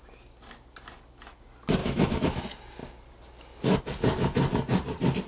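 A hand drywall saw rasping back and forth through gypsum wallboard, enlarging the opening for a switch box. The faint scratching of a pencil tracing the box outline comes first. The sawing starts about two seconds in and settles into quick strokes, about five a second, from about four seconds in.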